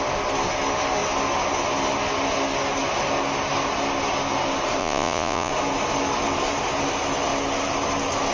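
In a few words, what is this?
boat engine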